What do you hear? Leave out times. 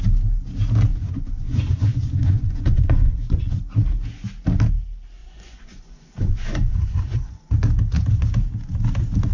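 Sharp clicks and knocks of a plastic engine cover and intake parts being handled and snapped into place.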